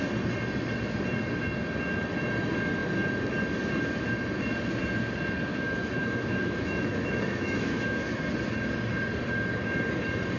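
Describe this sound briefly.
Freight train of tank cars rolling past at steady speed: a continuous rumble with wheel clatter over the rail joints, a few sharp clicks, and a steady high tone running over it.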